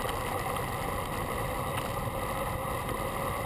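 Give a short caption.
Steady, loud rush of moving-vehicle noise, wind and road rumble with no break or change.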